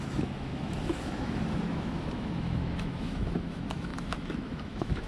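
Wind buffeting the microphone as a steady low rumble, with a few light clicks from items being handled in the second half.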